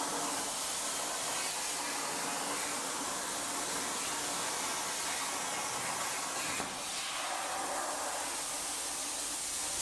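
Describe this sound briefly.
Plasma arc of a Hypertherm Powermax 85 on a Koike ShopPro CNC plasma table cutting metal plate.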